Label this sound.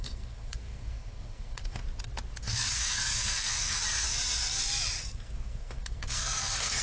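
electric screwdriver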